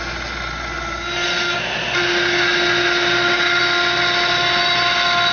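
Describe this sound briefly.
CNC router spindle running steadily with its bit surfacing a pecan slab: a steady whine from the spindle under the louder rushing noise of the bit cutting the wood.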